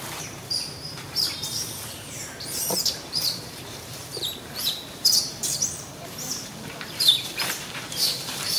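Small birds chirping: many short, high calls, some sliding in pitch, scattered unevenly throughout.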